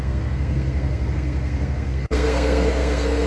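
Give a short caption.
MAZ timber truck's diesel engine pulling at low speed through deep mud. The engine runs steadily.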